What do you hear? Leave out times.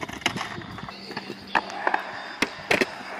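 Skateboard rolling and carving around a concrete bowl: a steady rumble of wheels on concrete, broken by frequent sharp clacks and knocks from the board.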